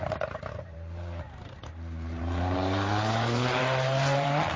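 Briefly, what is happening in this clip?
Toyota GR Yaris rally car's turbocharged three-cylinder engine revving hard under acceleration. The pitch climbs and drops back with each gear change, in three loud runs separated by brief lulls.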